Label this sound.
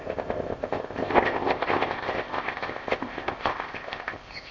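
horse hooves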